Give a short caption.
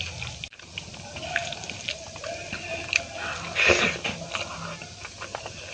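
Close-up mouth sounds of someone eating lemon rice and dal by hand.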